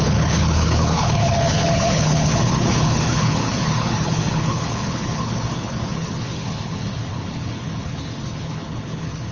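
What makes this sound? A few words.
vehicle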